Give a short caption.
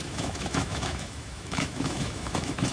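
Sticky homemade slime, with soap mixed in to make it stickier, being stretched, pulled apart and folded by hand: quiet, irregular sticky snaps, clicks and crackles.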